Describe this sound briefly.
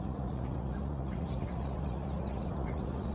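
Open-water ambience: faint scattered bird calls over a steady low hum.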